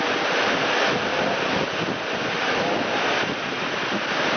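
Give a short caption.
Train running: loud steady noise.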